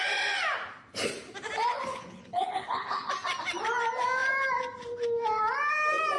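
Domestic cat yowling at a dog through a glass door: long drawn-out calls that waver up and down in pitch, with a short sharp knock about half a second in.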